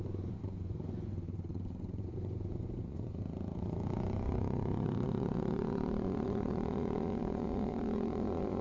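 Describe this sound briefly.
Honda CB150R single-cylinder engine with an aftermarket racing exhaust, running at low cruising speed, recorded on board the bike.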